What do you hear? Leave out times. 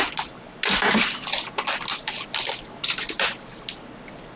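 Trading cards being flipped through by hand and set down one by one.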